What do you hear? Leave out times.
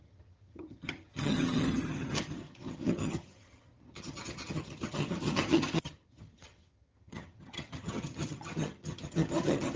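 Cardboard delivery box being handled and opened.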